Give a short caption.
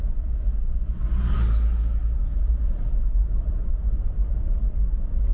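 Vehicle driving along a mountain road: a steady heavy rumble of engine and road noise.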